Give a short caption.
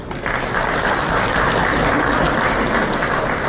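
Applause from a group of people in a large hall.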